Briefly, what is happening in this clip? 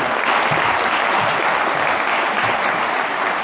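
An audience applauding: many hands clapping, starting sharply and holding steady.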